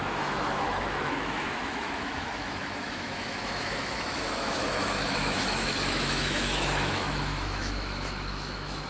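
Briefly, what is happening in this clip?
Road traffic: cars driving past on the street, their engine and tyre noise swelling and fading as each passes.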